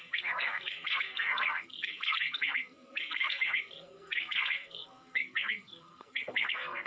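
Common quail calling: short groups of sharp, quick notes repeated about once a second, with rougher, throaty sounds between some groups.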